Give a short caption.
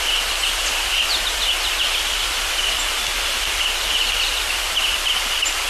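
Small songbirds chirping and twittering in a near-constant stream of short high calls, over a steady outdoor hiss.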